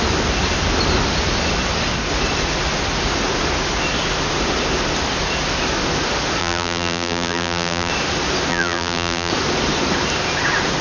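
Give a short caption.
Steady outdoor background hiss.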